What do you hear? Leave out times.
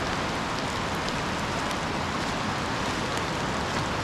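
Steady rain falling, an even hiss with a few scattered drops ticking close by.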